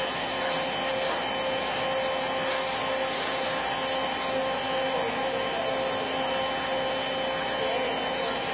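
CNC router cutting wood: a steady spindle whine over a loud rushing noise, with several short, harsher bursts during the first half.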